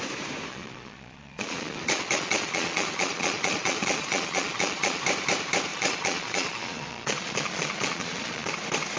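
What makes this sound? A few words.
gunfire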